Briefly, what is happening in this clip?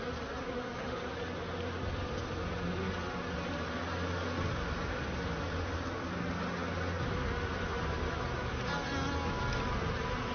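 A dense swarm of Africanized honey bees buzzing around an opened hive, growing slightly louder.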